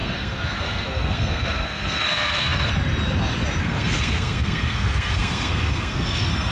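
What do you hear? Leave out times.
HondaJet HA-420's two GE Honda HF120 turbofans running at taxi power: a steady whine of several high held tones that drift slightly in pitch, growing louder as the jet comes closer. Underneath is a low rumble of wind on the microphone.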